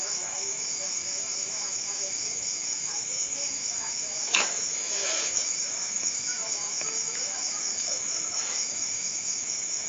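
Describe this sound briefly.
Insects chirping in a steady, high-pitched pulsing trill that runs on without a break.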